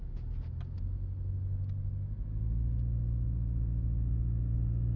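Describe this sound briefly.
Pickup truck's engine and road noise heard from inside the cab while driving.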